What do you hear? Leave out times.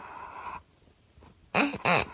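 Rubber pig dog toy oinking as it is squeezed.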